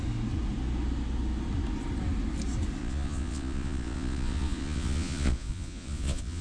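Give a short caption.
Audi A4 B8's 2.0 TDI four-cylinder diesel engine idling steadily, heard from inside the cabin.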